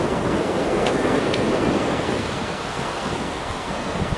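Twin-engine jet airliner's engines making a loud, steady rush just after touchdown as it rolls out down the runway, easing off over the last couple of seconds.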